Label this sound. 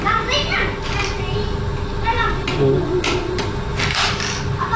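children's voices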